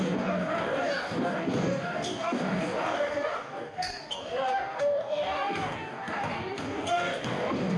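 Live basketball play on a hardwood gym floor: a ball dribbling, sneakers squeaking and players and spectators calling out, all echoing in the gym.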